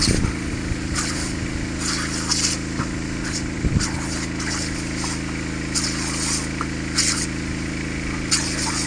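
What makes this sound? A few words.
water spray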